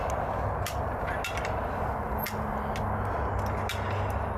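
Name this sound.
calf puller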